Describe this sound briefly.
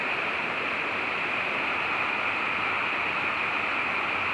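Steady rush of water pouring down a smooth, sloping rock-slide waterfall into its plunge pool, an even hiss with no breaks.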